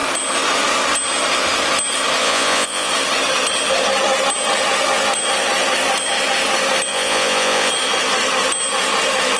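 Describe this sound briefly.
Daewoo toy washing machine running its wash: the small motor hums as the pulsator churns the water, and the built-in bell rings over and over in a steady rhythm. The bell was meant to ring only when the wash stops, but it rings throughout operation.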